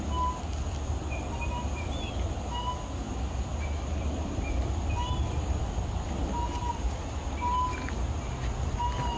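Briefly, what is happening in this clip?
Outdoor ambience of small birds chirping.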